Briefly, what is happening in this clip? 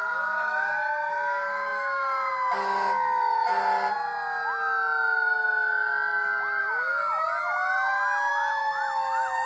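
Several fire engine and ambulance sirens wailing at once, their rising and falling pitches overlapping, over the low rumble of the trucks' engines.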